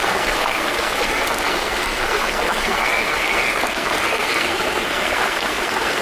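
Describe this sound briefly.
Steady rushing of a shallow mountain creek flowing over stones.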